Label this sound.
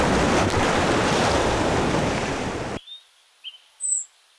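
sea waves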